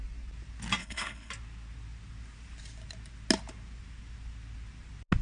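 A few sharp, light clinks and taps against a metal tin, spaced out over a low steady hum; a loud sudden noise breaks in near the end.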